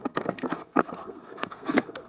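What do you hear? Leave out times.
Rustling and crunching of a player moving through grass in gear, picked up close to a helmet-mounted camera, with many sharp irregular clicks and crackles.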